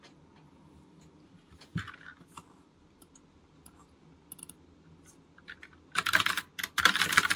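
Typing on a computer keyboard: a few scattered key clicks and a single thump about one and a half seconds in, then a dense run of rapid keystrokes over the last three seconds, broken once briefly.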